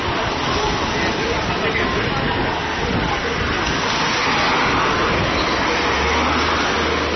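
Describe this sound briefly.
Busy city street ambience.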